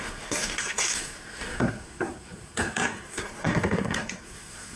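Wooden kitchen base-cabinet doors opened by hand: a series of sharp clicks and knocks from the doors, hinges and metal knobs, with a quick rattle of ticks near the end.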